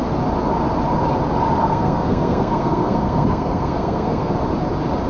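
Steady rumble of a large car ferry under way at sea, heard on its open stern deck: engine drone and the rush of the wake, with a faint steady hum above it.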